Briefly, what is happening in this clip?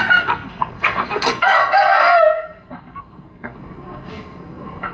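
Chickens in a poultry shed.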